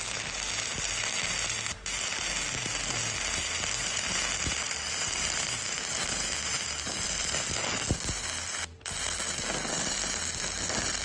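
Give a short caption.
Stick (shielded metal arc) welding with a 200 A inverter welder: the electrode's arc crackling steadily, with a few brief breaks.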